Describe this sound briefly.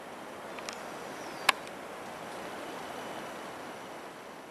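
Steady rush of water from the falls and mountain streams, broken by a few sharp clicks, with a faint thin high whine in parts.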